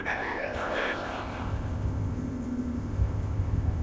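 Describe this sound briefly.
Street traffic: a steady low rumble of cars driving past.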